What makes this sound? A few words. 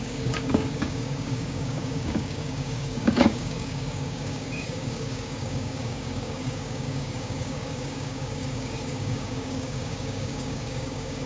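air fryer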